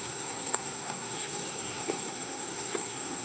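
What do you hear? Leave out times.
Insects droning with one steady high-pitched tone over a soft outdoor hiss, with a few faint clicks.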